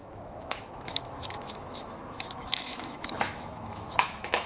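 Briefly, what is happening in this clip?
Footsteps crunching and scraping over debris on a littered tile floor, a string of irregular sharp cracks and clicks.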